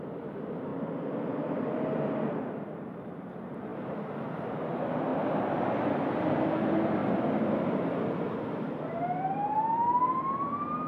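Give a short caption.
Scania P370 fire engine pulling out and driving past close by, its engine and tyre noise swelling and fading.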